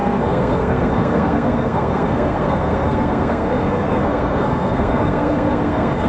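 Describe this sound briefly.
Steady low rumble and hum of a ferry's engines and machinery, heard on the enclosed car deck.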